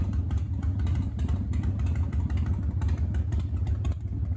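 Harley-Davidson Street Glide's V-twin engine running loud and steady at a constant speed, with no revving.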